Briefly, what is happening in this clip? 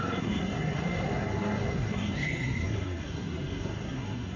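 Steady vehicle engine and road noise of a ride through traffic, with a few short higher-pitched sounds over it.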